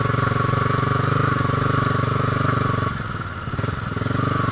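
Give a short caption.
Yamaha R15 V3's 155 cc single-cylinder engine running steadily as the motorcycle is ridden along a dirt track.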